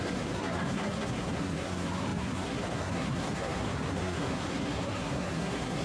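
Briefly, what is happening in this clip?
McCloskey J40 tracked jaw crusher running steadily while crushing construction rubble: a constant diesel engine and crusher drone, with the rattle of crushed stone and grit falling off the discharge conveyor onto the pile.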